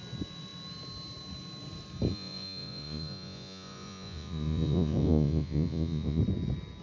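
Radio-control model Cessna's motor and propeller running with a steady high whine as the plane taxis across grass, the pitch drifting slightly. A louder low rumbling comes in from about four and a half seconds in.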